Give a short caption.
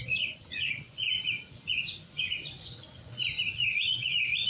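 Small birds chirping and singing in a continuous run of short, high notes.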